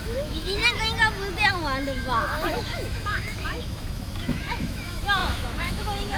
石雕公園, Banqiao Dist., New Taipei City - Children Playground
in the park, Children Playground, Bird calls
New Taipei City, Taiwan, 20 August 2015